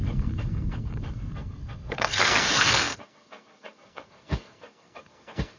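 A rumble fades out, then a whoosh lasts about a second, starting around two seconds in. After it, a dog pants in short, quick breaths, about three a second.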